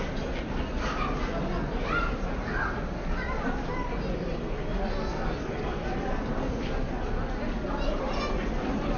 Waldemarbrücke - people passing-by under bridge
Berlin, Kreuzberg, former Berlin Wall area, poeple passing-by under bridge, 25y of German Unity celebrations.
(Sony PCM D50, DPA4060)